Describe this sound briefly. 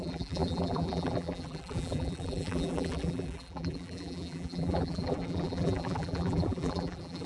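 Dual-crown downhill mountain bike rolling down a rough dirt trail: tyres on dirt with a continual rattle of chain and bike over the bumps, rising and falling in loudness with the terrain.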